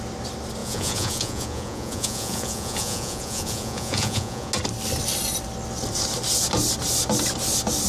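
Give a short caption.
Quick repeated back-and-forth rubbing strokes against a hard surface, as in scrubbing, over a steady low hum.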